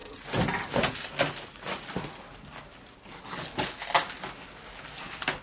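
Irregular rustling and light knocks, about a dozen at uneven spacing, from movement and handling among heaped clothes, paper and debris.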